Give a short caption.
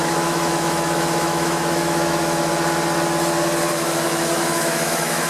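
Prochem Performer 405 truck-mount carpet cleaner running: its Nissan A15 engine and Sutorbilt 4.5 blower make a steady, even drone with constant tones and no change in speed.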